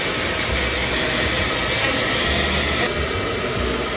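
Handheld hair dryer blowing steadily, drying a child's freshly cut hair. Its hiss dulls slightly about three seconds in.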